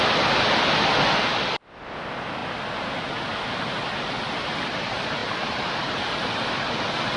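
Steady rush of water pouring over a waterfall's limestone cascades. About one and a half seconds in it cuts off abruptly, then returns a little quieter.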